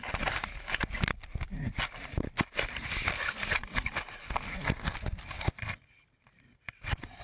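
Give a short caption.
A pig nosing and mouthing a GoPro camera: a steady jumble of scrapes, rubs and knocks right on the camera housing as it is shoved and tumbled about.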